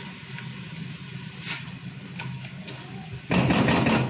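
Onions, carrot and tomato paste sizzling as they fry in a stainless steel pot, stirred with a wooden spatula; a loud run of scraping and knocking against the pot about three and a half seconds in.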